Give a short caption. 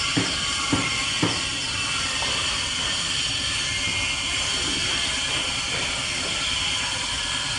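A steady, high-pitched buzzing drone.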